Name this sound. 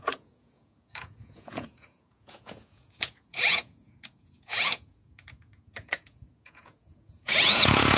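impact wrench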